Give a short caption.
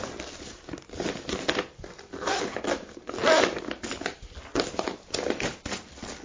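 Fabric and translucent plastic lining of a camera/FPV backpack crinkling and rustling as gear is pressed into its lid pocket, with many short rustles and knocks.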